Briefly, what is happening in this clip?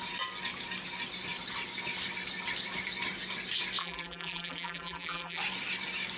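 A spoon stirring a wet mix of eggs, ketchup and tomato sauce in a ceramic baking dish, scraping steadily around the dish with a few sharp clicks where it knocks against the side.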